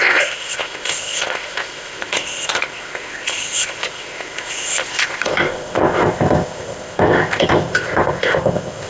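A long kitchen knife slicing cured salmon on a wooden cutting board: short scrapes and ticks of the blade against the wood. From about halfway in come louder knocks and rubbing as the slices and a white ceramic plate are handled on the board.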